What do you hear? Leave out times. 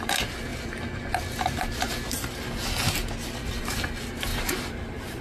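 Handling sounds of a diecast toy car being pushed by hand across a textured mat.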